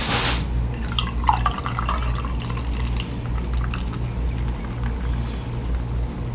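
Home-brewed dunkelweizen poured from a glass swing-top bottle into a glass mug: a brief rush at the start, then gurgles and drips for a second or so, then only faint liquid sounds. A low steady hum underneath.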